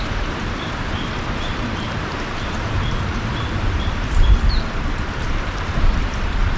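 Clear, shallow mountain river flowing over a stony bed, a steady rushing with a rumbling low end. A bird repeats a short high note about two to three times a second, stopping about halfway, with a couple of brief chirps over it.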